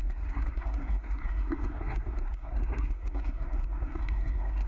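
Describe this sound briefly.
Dog scooter rolling at speed over a dirt and gravel track: a steady low rumble of its wheels on the loose surface.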